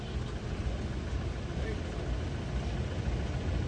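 Murmur of a crowd of onlookers over a steady low rumble.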